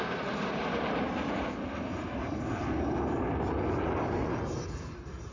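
Jet engine roar of the Thunderbirds' four F-16 Fighting Falcons flying past in formation, swelling about two and a half seconds in and fading near the end.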